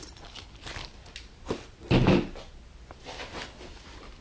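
Handling sounds at a motorcycle helmet: a sharp click as shears snip off the tag at the start, scattered small clicks and rustles, and a dull thump about two seconds in.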